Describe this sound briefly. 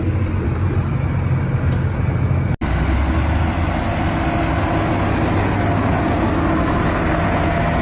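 Tractor engine running steadily, heard from inside its cab with a strong low hum.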